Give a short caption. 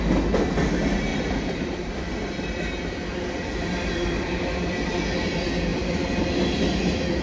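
Freight train cars rolling past at close range: a steady rumble of steel wheels on rail, with clicks as the wheels pass over rail joints.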